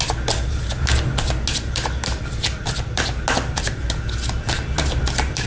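A deck of tarot cards being shuffled by hand: a continuous run of quick, irregular card clicks and flicks.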